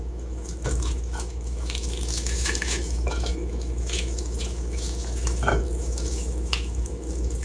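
Whole rotisserie chicken being pulled apart by hand: faint, irregular crackling and wet tearing as the skin splits and the meat comes away from the bone.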